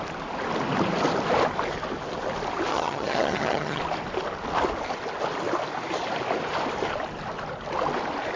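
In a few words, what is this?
bow water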